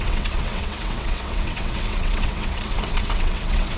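Studded fat-bike tyre rolling over clear lake ice: a steady crackling hiss with scattered small ticks, over a low rumble.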